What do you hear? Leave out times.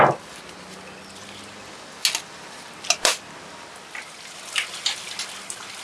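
Leafy greens being washed by hand in a stainless steel pot of water: intermittent splashing and dripping, with a few sharp knocks against the pot.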